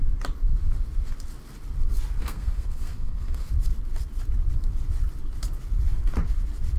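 Baseball trading cards handled and flipped through by hand, sliding against one another, with a scatter of short light clicks and taps.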